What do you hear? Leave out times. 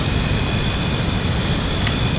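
Rainforest insects.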